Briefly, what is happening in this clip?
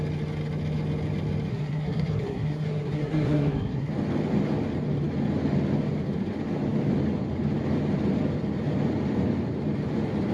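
Inside the cabin of a 2006 Orion VII hybrid transit bus.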